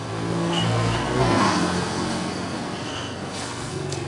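A motor vehicle's engine running as it goes by, loudest about one and a half seconds in, then easing off.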